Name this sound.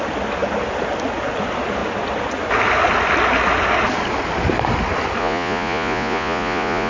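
river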